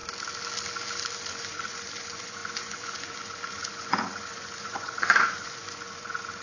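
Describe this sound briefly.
Rice, spices and chopped banana flower sizzling as they are stir-fried in a kadai.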